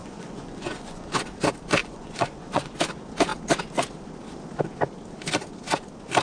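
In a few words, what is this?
knocks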